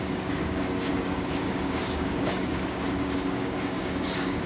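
Felt-tip marker scratching across paper in short repeated strokes, about two a second, over a steady low hum.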